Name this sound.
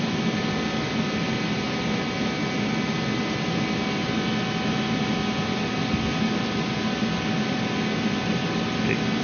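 machine hum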